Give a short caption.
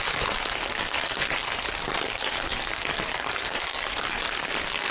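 Steady rain.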